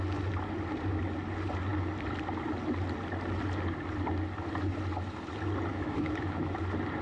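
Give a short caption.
Motorboat engine running with a steady low drone a few metres ahead, mixed with rushing, splashing water from its wake and the paddle strokes around a kayak's hull.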